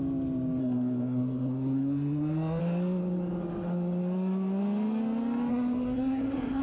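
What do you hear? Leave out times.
A Legend race car's Yamaha four-cylinder motorcycle engine, heard from inside the car while racing. Its revs climb on the straights and drop each time the driver lifts for a turn, over and over.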